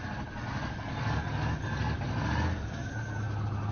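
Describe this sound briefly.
Fox-body Mustang engines idling with a steady low rumble.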